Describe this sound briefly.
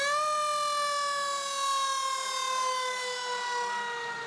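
Fire truck mechanical sirens winding down in long falling wails.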